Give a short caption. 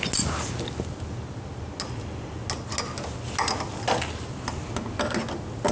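Light metallic clicks and taps of a combination wrench and screwdriver working on a nut and bolt as the hardware is tightened, coming irregularly.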